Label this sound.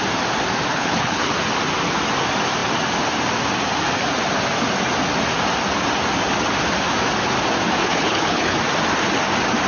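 stream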